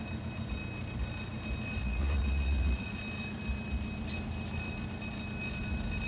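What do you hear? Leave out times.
Warning bells at a lowered bridge crossing, ringing steadily with several high tones.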